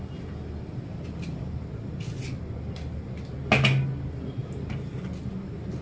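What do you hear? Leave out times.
Small knife working dry onion skins: faint scrapes and crackles as the papery outer layers are cut and peeled off, over a low steady hum.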